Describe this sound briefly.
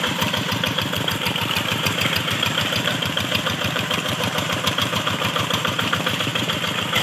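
Two-wheel hand tractor's single-cylinder diesel engine running steadily under load while pulling cage wheels through flooded paddy mud to puddle it before harrowing.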